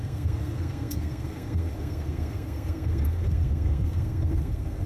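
Steady low rumble of engine and road noise heard from inside a moving vehicle on a wet road, with one short click about a second in.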